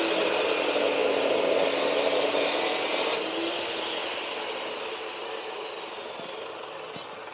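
Abrasive cut-off saw (chop saw) cutting through steel, a loud grinding over the steady hum of the motor. About three seconds in, the motor's note drops and the sound slowly fades as the disc winds down.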